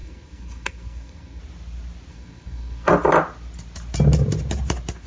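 A small metal mesh sieve being handled over a mixing bowl while cocoa powder is sifted: a short scraping rustle about three seconds in, then a quick run of light ticks and taps as the sieve is shaken and knocked.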